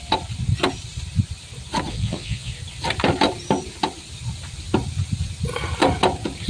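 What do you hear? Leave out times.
Alternator being handled and worked into its mounting bracket: irregular light metallic clicks and knocks as the housing bumps against the bracket and nearby engine parts.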